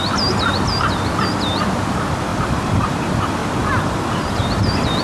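A small songbird singing a run of quick, repeated high whistled notes, about four a second, alternating between a higher and a lower pitch; one run fades about two seconds in and a second run starts near the end. Faint low outdoor rumble underneath.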